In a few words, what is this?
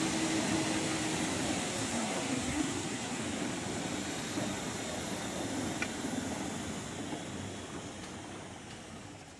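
train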